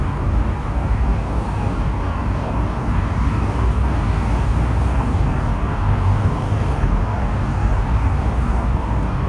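Steady traffic noise from dense car traffic on a multi-lane urban expressway: a continuous low rumble of engines and tyres on the road, with no single vehicle standing out.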